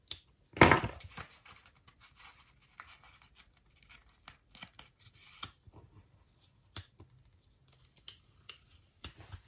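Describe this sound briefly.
Paper handling as stickers are placed and pressed onto a planner insert: small clicks and taps with short rustles and scrapes of paper.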